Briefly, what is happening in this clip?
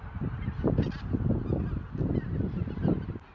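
A large flock of wild geese honking in flight, many overlapping calls.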